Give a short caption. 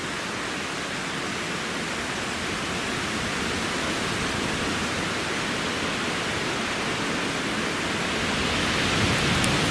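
A steady rushing hiss.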